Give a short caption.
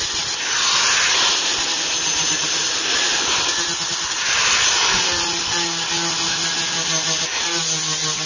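Angle grinder with an abrasive disc starts after a few light clicks and grinds the paint off a car's dented steel door panel down to bare metal, a steady whirring grind.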